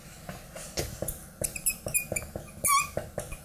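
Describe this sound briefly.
Marker writing on a glass lightboard.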